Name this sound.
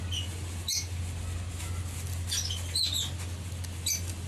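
lovebird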